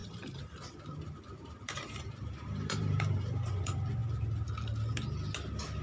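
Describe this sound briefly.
Saucepan and metal spoon clinking and knocking as instant noodle soup is poured from the pan into a bowl.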